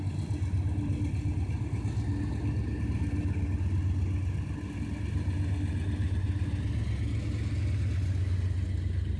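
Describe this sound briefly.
Canadian Pacific freight train passing close by.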